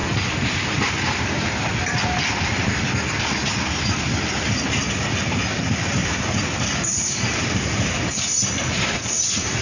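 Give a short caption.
Indian Railways freight train of covered boxcars passing slowly, its steel wheels running on the rails with a steady, continuous noise.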